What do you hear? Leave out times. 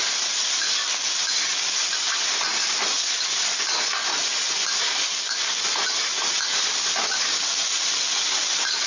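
Chicken and sliced onion sizzling in hot oil in a wok as they are stir-fried, a steady hiss with the metal ladle and spatula clicking and scraping against the wok.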